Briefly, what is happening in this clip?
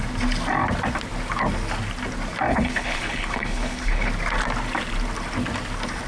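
Kayak paddle strokes.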